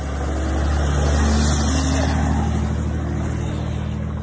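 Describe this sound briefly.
Cummins turbo-diesel engine of a Ram pickup pulling under load while towing a camper.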